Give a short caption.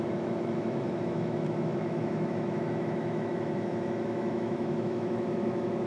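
Vertical milling machine running steadily, its spindle turning an engraving cutter into a metal plate: an even hum with several steady tones that holds without change.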